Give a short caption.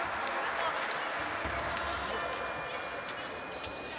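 Echoing sports-hall background: scattered voices with intermittent dull thuds on the wooden floor.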